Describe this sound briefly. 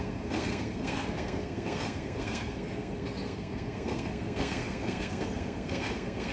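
Class S11 diesel multiple unit pulling slowly out of the station, its wheels clacking over rail joints and points in an uneven rhythm over a steady engine rumble and hum.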